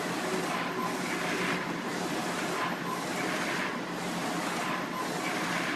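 Direct-to-garment inkjet printer at work: the print-head carriage sweeps back and forth, a whoosh that swells and fades about once a second over a steady machine hum.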